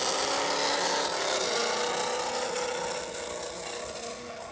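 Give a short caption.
A motor vehicle running at a steady pitch over a rough scraping, rattling noise.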